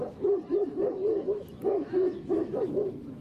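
A dog barking in a quick series of short barks, about three a second, that stop just before the end.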